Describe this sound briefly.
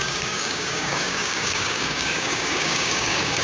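Model passenger train running along its track close by: the steady whir of the small motor and wheels rolling on the rails, with a few light clicks.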